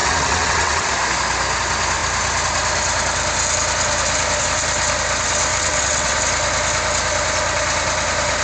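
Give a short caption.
Farm tractor's diesel engine revving up and down in two bouts.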